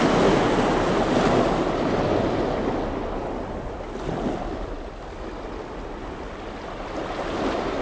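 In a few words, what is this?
sea wind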